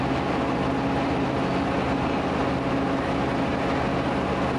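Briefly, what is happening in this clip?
A large engine running steadily at one speed, a constant low hum over city street noise.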